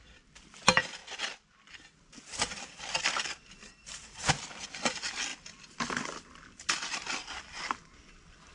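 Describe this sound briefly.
Hand digging in stony soil: metal tool blades striking and scraping earth and small stones.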